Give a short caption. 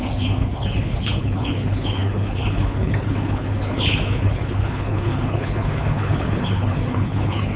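Small birds chirping outdoors.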